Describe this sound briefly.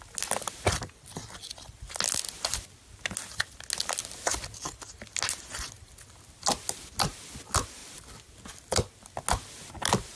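Hands squeezing green glitter slime with continuous crackling and crinkling.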